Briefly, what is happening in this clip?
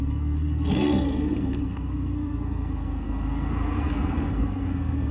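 Mitsubishi Lancer Evolution VII and Lotus Elise engines idling with a steady, deep exhaust rumble.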